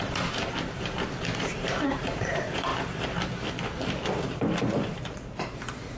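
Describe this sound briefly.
Light, irregular clicks and taps of small plastic toy pieces and a Hatchimals CollEGGtibles egg shell being handled and cracked open on a plastic playset.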